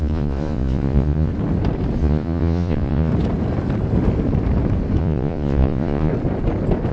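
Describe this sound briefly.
Wind buffeting the microphone over the steady rumble of an Alpsee Coaster alpine-coaster sled running on its steel rails.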